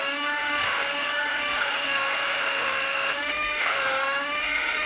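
Hand-held stick blender motor running steadily with a whine, puréeing peas with stock and butter into a pea sauce. It spins up at the start and its pitch sags briefly about three and a half seconds in.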